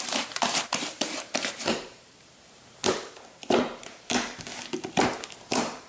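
Blue slime made with instant snow being squeezed and pressed by hand, giving a quick run of wet clicks and crackles. The sound stops for about a second in the middle, then fingers pushed into the lump set off more scattered, louder snaps and pops.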